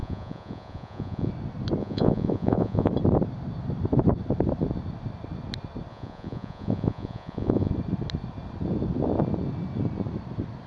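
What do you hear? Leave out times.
Wind buffeting the microphone in irregular gusts, with a few short sharp clicks.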